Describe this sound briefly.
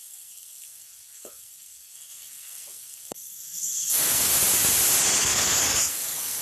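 Vegetables frying in a pan with a faint sizzle and the light scrape and tap of a spatula as they are stirred.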